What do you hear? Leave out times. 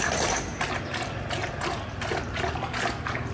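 Kangal dogs lapping water from a bowl: a quick, steady run of small wet laps and splashes.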